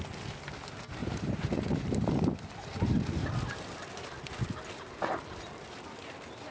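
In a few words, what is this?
horse hooves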